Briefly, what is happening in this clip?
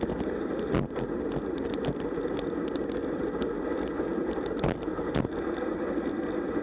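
Steady rumble of wind buffeting the microphone of a camera on a road bike at speed, mixed with tyre and road noise, with a few sharp clicks scattered through.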